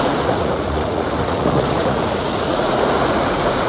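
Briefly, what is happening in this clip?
Sea waves washing and breaking against jetty rocks, a steady rushing noise that rises and falls gently, with wind buffeting the microphone.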